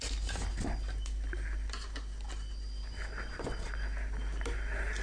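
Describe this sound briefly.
Handling noise as the camera is lifted and repositioned.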